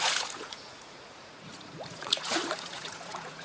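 Water splashing as a large amarillo (jau) catfish thrashes in the shallows at the bank, in two spells, one at the start and one past the middle, over the steady rush of the river.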